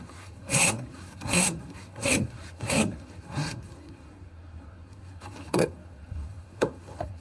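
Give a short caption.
Steel drain-snake cable rasping against a rusty drain pipe as it is drawn back out to clear a stoppage.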